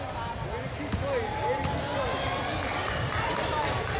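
Basketball bouncing on a hardwood court, a few sharp thuds, under the echoing chatter of voices in a large gym.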